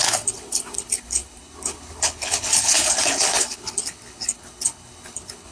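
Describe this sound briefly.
A groundhog biting and chewing crisp leaf lettuce.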